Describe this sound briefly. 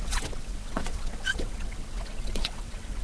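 Choppy water slapping against the hull of a bass boat, with wind rumbling on the microphone and scattered short knocks and splashes.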